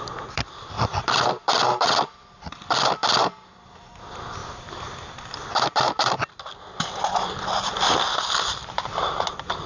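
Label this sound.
airsoft gun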